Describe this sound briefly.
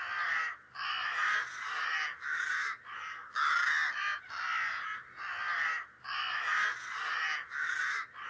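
Crows cawing.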